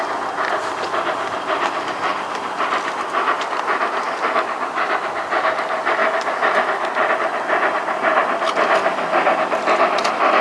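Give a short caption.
J94 'Austerity' 0-6-0 saddle-tank steam locomotive No. 22 working a freight train up the bank, its exhaust beats in a quick, steady rhythm with steam hiss and wheel noise. It grows steadily louder as it approaches.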